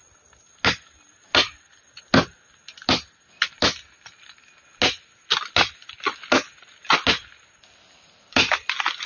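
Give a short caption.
A short, heavy parang (machete) chopping into the wood of a tree trunk.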